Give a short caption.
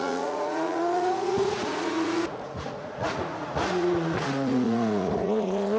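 Porsche 911 rally cars' flat-six engines at full throttle, revving up through the gears with the pitch climbing and dropping at each gearchange, as several cars pass in turn.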